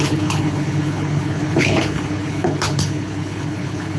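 Steady mechanical hum of a kitchen appliance, with about half a dozen sharp clinks of cooking utensils, the loudest about two and a half seconds in.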